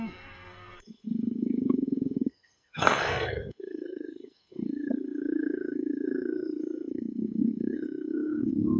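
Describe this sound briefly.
Domestic cattle mooing, several long rise-and-fall calls overlapping one another.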